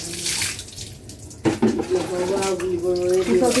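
Water poured from a plastic mug over a wet dog's back, splashing and running off onto concrete, with one pour at the start and another near the end.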